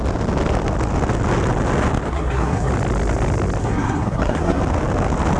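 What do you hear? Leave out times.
Light single-engine airplane's engine and propeller running steadily in flight, heard from a camera mounted on the tail, with heavy wind buffeting the microphone.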